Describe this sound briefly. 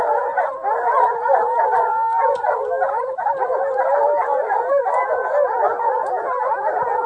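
A pack of bear hounds baying together at a treed black bear, several dogs at once with long held howls overlapping without a break: the sound of hounds holding a bear up a tree.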